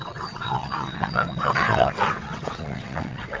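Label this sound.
dog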